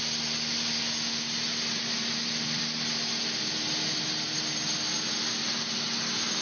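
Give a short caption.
Piper Seminole's twin piston engines and propellers droning steadily in cruise, heard inside the cabin, with a thin high-pitched whine on top.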